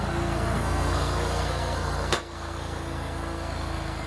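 SCAG V-Ride II stand-on mower's engine running steadily while it pushes a BOSS V-plow, with a hiss of noise over the engine. A single sharp clack comes about halfway through, after which the sound drops a little and the hiss thins out.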